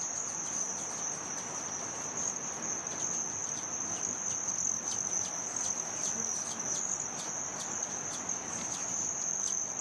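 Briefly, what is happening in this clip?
A swarm of hummingbirds feeding: a steady high-pitched whine from many beating wings, with frequent short chips over it.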